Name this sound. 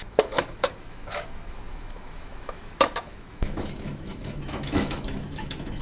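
drill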